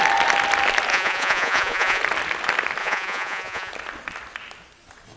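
Audience applauding, the clapping dying away over about five seconds.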